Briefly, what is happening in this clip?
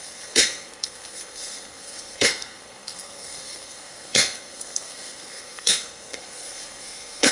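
Axe chopping into the felling cut of a standing conifer trunk.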